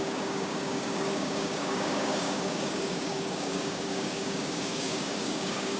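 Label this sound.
machinery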